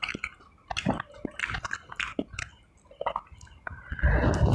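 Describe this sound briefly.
Close-miked mukbang eating: a man chewing and biting spicy meatballs and raw leafy greens, with many short crunchy, wet mouth sounds.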